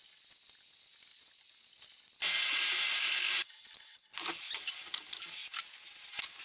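Small metal parts of a Bosch P7100 inline injection pump clicking and clinking as it is taken apart by hand. A brief rushing rustle comes just before the middle, and the clicks follow in an irregular run over the last few seconds.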